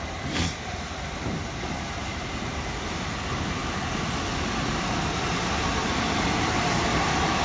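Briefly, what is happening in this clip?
LNER A4 Pacific steam locomotive 60007 Sir Nigel Gresley running into the station alongside the platform.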